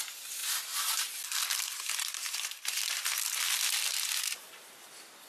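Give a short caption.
Clear plastic bouquet wrapping crinkling and rustling as it is handled and pulled off a bunch of flowers.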